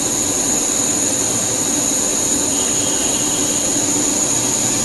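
Danfoss VLT 2800 variable-frequency drive running with its cooling fan on: a steady hum and hiss with a high, steady whine, while its output frequency is stepped up to a connected motor. A faint extra tone joins about halfway through.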